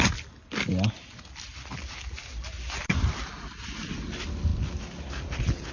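Footsteps crunching irregularly through snow and dry grass, with one sharp tap about three seconds in.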